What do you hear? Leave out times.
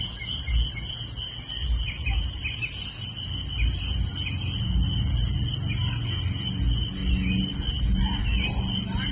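Evening outdoor ambience: birds chirping in short, scattered calls over a steady high-pitched hum and a low rumble.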